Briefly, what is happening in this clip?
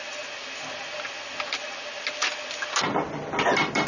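A hand tool working on a caster wheel's axle bolt, making irregular sharp metal clicks and clinks as the wheel is fitted to the dolly handle.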